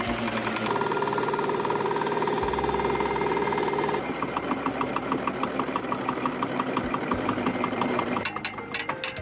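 Small fishing boat's engine running with a rapid, regular knocking chug. Its tone shifts a few times, and sharper clicks come in near the end.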